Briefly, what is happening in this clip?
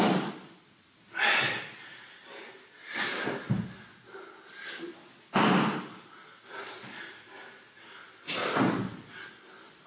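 Spider mountain climbers on a rubber gym floor.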